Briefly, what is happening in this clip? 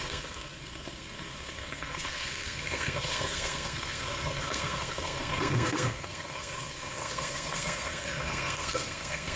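Ramyun broth bubbling at a steady boil in a thin aluminium ramyun pot, with chopsticks stirring the noodles and bean sprouts.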